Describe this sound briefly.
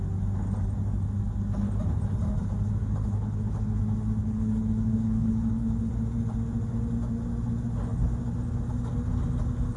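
A 1952 Morris Minor driving along, heard from inside the car: a steady low engine drone with road noise.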